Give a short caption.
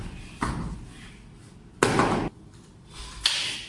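Heavy thuds of a body thrown down onto foam gym mats in a takedown: two sharp impacts.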